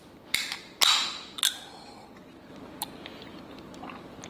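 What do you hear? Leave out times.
A plastic drink bottle's screw cap is twisted open.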